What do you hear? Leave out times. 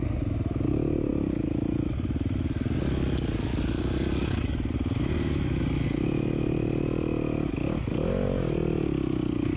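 Single-cylinder enduro dirt bike engine running under load on a trail, its revs rising and falling again and again, with a few sharp clacks mid-ride.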